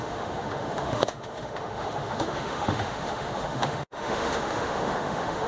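Steady rush of wind and sea water around a sailing yacht under way in open ocean, with a few faint clicks. It drops out briefly about three and a half seconds in, then comes back a little louder.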